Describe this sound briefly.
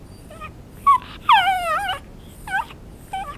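Pomchi (Pomeranian–Chihuahua mix) dog whining in a string of high cries, each falling in pitch.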